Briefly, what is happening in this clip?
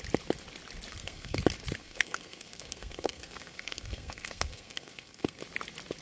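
Rain falling, with many sharp individual drops striking a surface at irregular intervals over a steady hiss.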